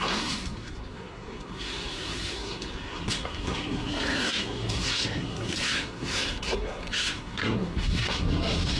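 Clunks, knocks and creaks from a rusty steel hot rod body on a rolling chassis as it is pushed by hand across a concrete garage floor, with a rougher low rumbling of rolling wheels near the end.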